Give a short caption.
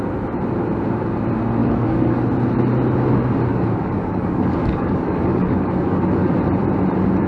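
Nissan Micra K12's engine, heard from inside the cabin, pulling away and accelerating through the gears.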